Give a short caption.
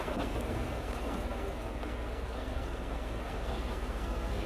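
Heavy earthmoving machinery, a bulldozer or dump truck, running with a steady low diesel rumble under a gritty rattle of stone and soil.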